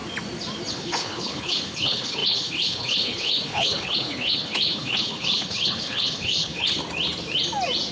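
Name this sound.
chirping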